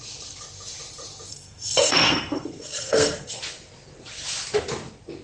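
Kitchenware being handled: two sharp clinks about a second apart, the first the loudest with a brief ringing, then a few lighter knocks.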